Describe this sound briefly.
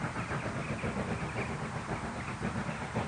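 LSWR S15 No. 506, a two-cylinder 4-6-0 steam locomotive, working hard with a rapid chuffing exhaust beat that grows steadily louder as it approaches.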